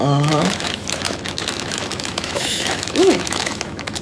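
Plastic zip-top freezer bag crinkling as it is held open and handled with gloved hands. A short hum of voice comes right at the start, and another brief vocal sound about three seconds in.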